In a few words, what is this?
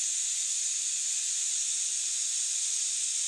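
hiss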